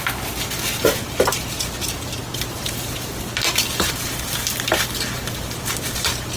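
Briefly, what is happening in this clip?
Plastic wrapping crinkling and tearing as small airbrush paint jars are unwrapped by hand, with scattered clicks and knocks from the jars and the cardboard box being handled.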